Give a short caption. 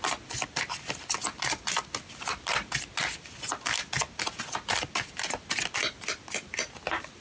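A deck of oracle cards being shuffled hand to hand.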